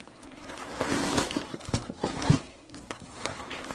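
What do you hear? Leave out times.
An old Porsche 356 wiring harness being pulled out of a cardboard box: a tangle of wires rustling, scraping and dragging against the cardboard, with a few sharp knocks as it is set down on the steel work table.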